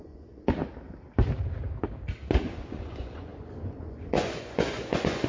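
Aerial firework shells bursting: a run of booms with echoing tails, the two loudest close together about half a second in, then a quick cluster of sharper reports near the end.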